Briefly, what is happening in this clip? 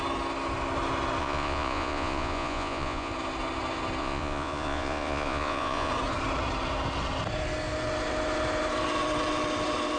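Sur Ron X electric dirt bike riding along at speed, its motor and drive whining steadily under heavy wind rush on the microphone.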